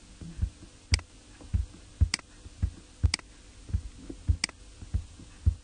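Sharp clicks about once a second, not quite evenly spaced, with softer low thumps between them.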